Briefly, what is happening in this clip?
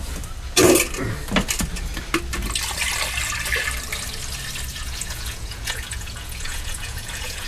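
Hands and a tool working loose a hose fitting on a boat engine.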